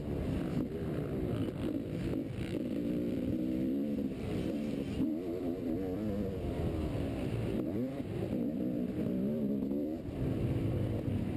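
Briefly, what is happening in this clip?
1989 Honda CR500's 491 cc two-stroke single-cylinder engine, ridden hard round a motocross track. The engine pitch climbs and falls again and again with throttle and gear changes.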